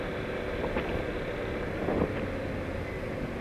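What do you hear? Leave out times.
Motorcycle engine running under way in traffic.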